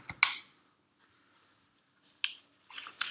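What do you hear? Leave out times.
Handling noise of a sheet of notebook paper.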